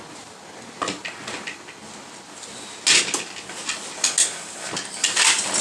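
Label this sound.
handling noise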